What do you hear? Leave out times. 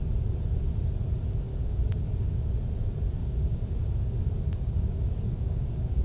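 Steady low rumble of jet airliner cabin noise in cruise, the engines and rushing air heard through the fuselage, with a few faint clicks.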